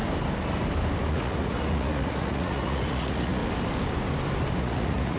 Sec., Xinyi Rd., Da’an Dist. - Traffic Sound
Traffic Sound
Zoom H2n MS+XY
Taipei City, Taiwan, 28 June 2015